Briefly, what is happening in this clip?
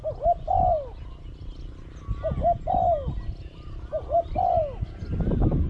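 Spotted dove cooing.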